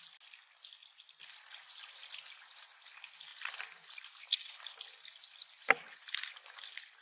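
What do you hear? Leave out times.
Water trickling over stones into a shallow bird pond, a steady light hiss broken by about eight sharp drips and small splashes, some from a Black-throated Green Warbler bathing in the shallows.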